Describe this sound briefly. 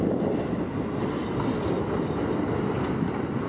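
St. Louis R44 Staten Island Railway cars running along the track: a steady noise of steel wheels on rail, with a few faint clicks.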